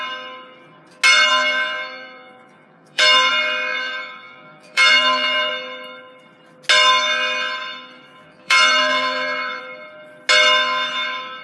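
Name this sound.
church bell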